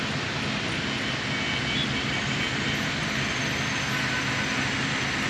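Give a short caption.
Steady rushing background noise of a large hall, like air-conditioning or fan noise.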